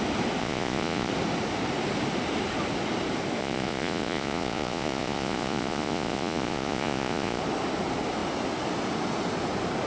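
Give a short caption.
Ocean surf breaking and washing up the beach: a steady rush of noise.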